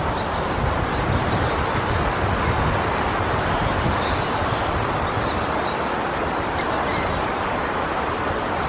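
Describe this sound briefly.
Runs of rapid, high-pitched ticking chirps from small birds, over a steady rushing background noise.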